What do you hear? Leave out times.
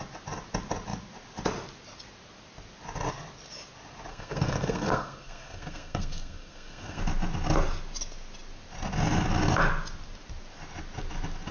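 Chef's knife shaving and chopping a block of white chocolate on a wooden cutting board: scraping strokes as the blade shaves the block.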